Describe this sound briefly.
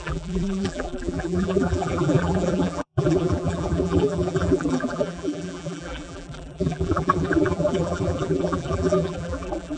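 Underwater noise of a scuba diver's exhaled bubbles gurgling and rumbling past the camera housing, coming in uneven surges with sharper bursts.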